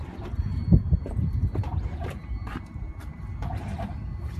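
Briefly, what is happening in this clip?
A small photo printer hidden inside a wooden whiskey barrel, running and feeding a print out through a copper slot: a faint steady whine with scattered clicks and knocks.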